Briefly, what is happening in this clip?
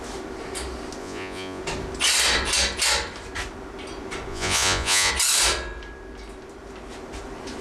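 Cordless drill driving screws into a steel rack frame.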